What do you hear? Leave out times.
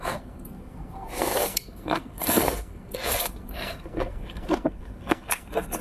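A person eating noodles: wet chewing with many small mouth clicks and smacks, broken by several longer slurps of noodles.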